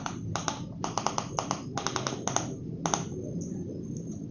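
Buttons on a TV remote control being pressed in quick succession, a run of faint clicks that stops about three seconds in.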